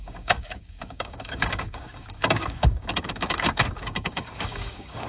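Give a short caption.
Scattered clicks, taps and rattles at irregular times as the factory VW radio's metal case is handled and the wiring plugs and cables are pulled from its back.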